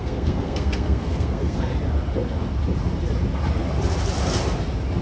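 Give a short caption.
Hankyu Kobe Line electric train running at speed, heard from inside the carriage.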